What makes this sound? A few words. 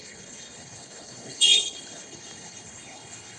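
ambience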